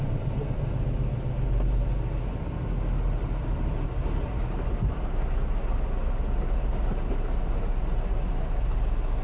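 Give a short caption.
Diesel semi-truck engine running steadily with low road rumble, heard from inside the cab as the truck rolls slowly at low speed.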